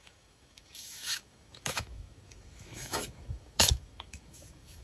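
Pokémon trading cards being flipped through by hand: a handful of faint, brief slides and flicks of card against card, the sharpest a little before the end.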